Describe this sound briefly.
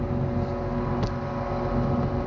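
An engine running steadily at idle: a constant low drone with a few even tones above it.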